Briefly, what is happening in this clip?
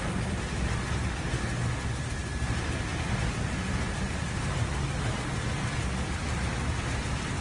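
Automatic carpet washing machine running over a wet carpet: a dense, loud wash of water and machine noise.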